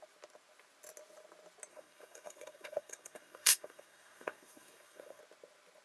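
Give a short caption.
Small steel parts and the apron casting of a Myford ML7 lathe being handled during reassembly: irregular sharp metallic clicks and knocks as parts are picked up, fitted and set down, with light rustling between them.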